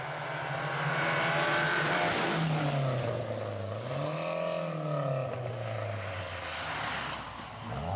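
Volvo rally car's engine pulling hard on a gravel stage as it passes, its pitch falling and rising with lifts and gear changes, with a steep rise in revs about eight seconds in. Tyres hiss and crunch on the loose gravel, loudest as the car goes by about two seconds in.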